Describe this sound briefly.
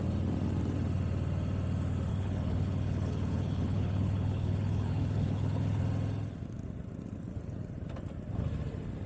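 Can-Am Spyder three-wheeled motorcycle engine running on the move, with wind noise.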